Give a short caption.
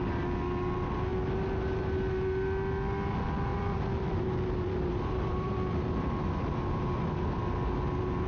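Race car engine running hard at high revs, heard from inside the cockpit.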